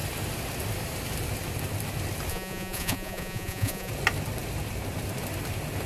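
Frozen spinach pizza slice frying on baking paper in a non-stick pan over a gas hob burner: a steady sizzle and hiss, with three sharp little pops in the second half.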